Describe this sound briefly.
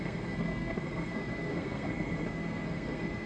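Steady helicopter engine and rotor noise with a high, steady whine.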